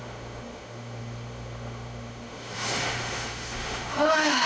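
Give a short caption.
Bedding rustling as a woman sits up in bed.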